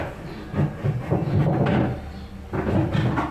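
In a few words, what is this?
washing machine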